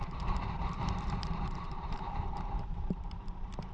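Muffled, steady rumble with many scattered sharp clicks, picked up through a camera's waterproof housing.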